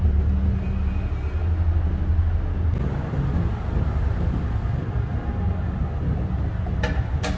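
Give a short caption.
Steady low mechanical rumble of machinery under a general background din.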